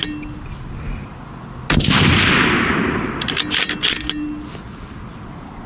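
A single shot from a 6.5 Creedmoor bolt-action rifle fitted with a muzzle brake, about two seconds in, its report fading out over a couple of seconds. Short metallic clicks of the bolt being worked come shortly before it and again about a second and a half after it.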